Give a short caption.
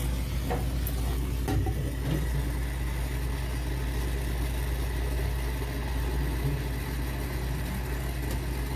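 A brazing torch flame burning steadily with a low continuous rush while the copper refrigerant line at the expansion valve is brazed.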